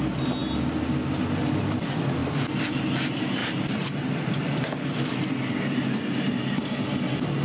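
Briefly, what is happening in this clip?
A long knife slicing through a stack of folded newspaper, a few short strokes at a time, over a loud, steady background hum.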